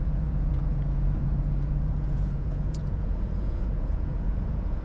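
Volvo FH 460 truck's 13-litre straight-six diesel and road noise while driving, a low steady drone whose note fades about three seconds in.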